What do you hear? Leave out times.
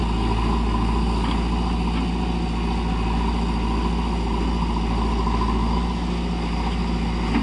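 JCB backhoe loader's diesel engine running steadily as the machine digs and loads earth, with a few sharp knocks.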